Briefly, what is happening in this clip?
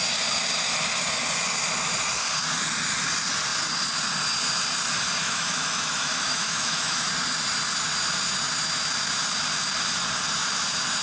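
Turbomeca Astazou XIVH turboshaft engine of a Gazelle SA342J helicopter running on the ground, freshly compressor-washed, with a steady high-pitched turbine whine over a loud hiss.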